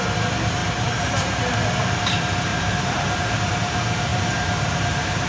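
Steady mechanical drone and hiss with a faint constant whine, unchanging throughout.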